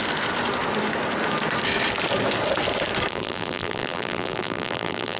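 Bicycle tyres rolling over rough, gritty asphalt: a steady crackling hiss, dotted with small clicks.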